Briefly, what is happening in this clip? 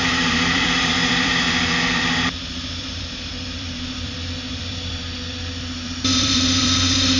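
John Deere self-propelled forage harvester chopping whole-crop silage, with tractors hauling trailers alongside: steady, loud engine and chopper noise with a strong droning tone.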